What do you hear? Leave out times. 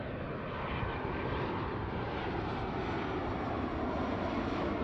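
Boeing 737 airliner on final approach with its landing gear down, passing close by.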